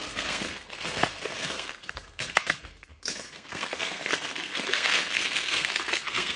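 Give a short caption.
Plastic parcel wrapping being cut and torn open by hand, crinkling and crackling.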